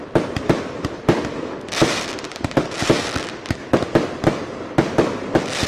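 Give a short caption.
A 100-shot, 30 mm fireworks cake firing continuously.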